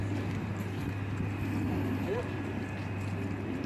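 A steady low hum with faint, distant voices over it, and a single sharp click just after the start.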